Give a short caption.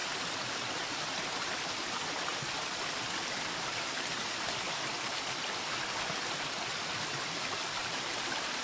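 Waterfall cascading into a pool: a steady, even rush of falling water, heavier in the high pitches than the low, with no breaks or changes.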